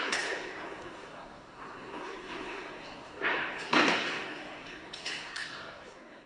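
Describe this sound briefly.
Pneumatic hardwood flooring nailer firing as floorboards are nailed down.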